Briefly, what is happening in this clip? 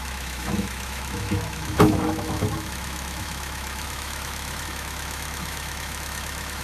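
A heavy machine's engine idling steadily while a new excavator swing bearing is guided into place.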